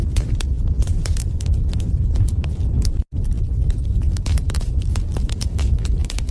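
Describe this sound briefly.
Wood fire crackling and popping in a fireplace, a steady stream of small snaps over a low rumble.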